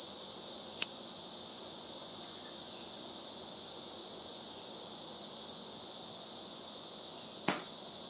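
Crickets chirping in a steady, unbroken chorus. A single sharp click sounds about half a second in, and two softer clicks come near the end.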